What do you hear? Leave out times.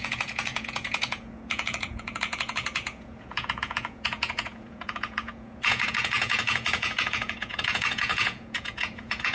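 Custom-built KBD75 V3.1 mechanical keyboard being typed on.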